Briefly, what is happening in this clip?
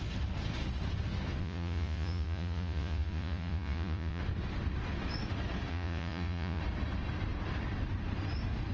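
Freight cars of a long mixed train rolling past, tank cars and double-stack container well cars: a steady, even rumble of steel wheels on rail, with faint brief high squeaks now and then.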